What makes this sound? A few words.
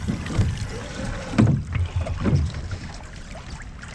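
wind and water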